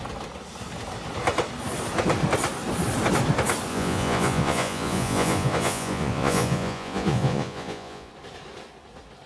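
Five-car electric limited express train approaching and passing close by, its wheels clacking over the rail joints in a quick run of clicks. It builds up, is loudest in the middle, and fades as the train moves away.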